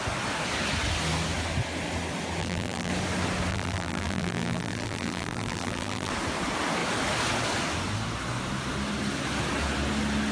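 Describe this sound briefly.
Ocean surf breaking and washing up the beach, with gusts of wind on the microphone. Underneath runs a faint low bass line of stepping notes.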